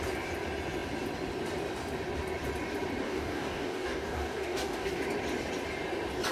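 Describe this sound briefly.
Covered hopper wagons of a departing freight train rolling past: steady wheel-on-rail noise with clicks over the rail joints and a thin wheel squeal.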